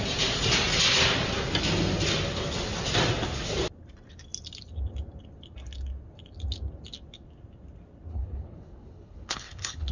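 Busy cafeteria noise with dishes and cutlery clattering, cutting off abruptly about three and a half seconds in. Then quiet small clicks and handling of a wireless earbud case, with soft knocks and a brief louder rustle near the end.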